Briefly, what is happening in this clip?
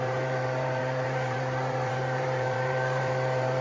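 Echo PB-9010T backpack leaf blower's two-stroke engine running at a steady speed, blowing soaked, matted leaves off the court.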